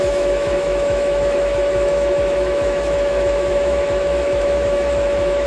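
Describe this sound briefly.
TIG welding on steel tubing: a steady hum from the welding set with the arc burning, and a few faint clicks.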